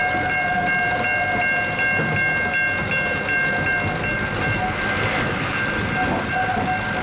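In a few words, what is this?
train horn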